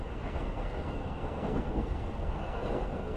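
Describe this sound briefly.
KiHa E130 series diesel railcar heard from inside the passenger car while running, a steady, continuous noise of engine and wheels on the rails.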